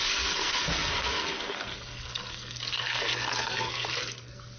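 Chicken stock poured from a glass pitcher into a stainless stockpot of hot sautéed vegetables, a steady splashing pour over the sizzle of the pan. The pour thins and trails off about four seconds in.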